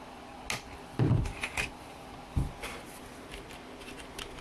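Small hand tool clicking and knocking against a circuit board while capacitors are pulled off: a few sharp clicks and one duller knock in the first three seconds, then quiet.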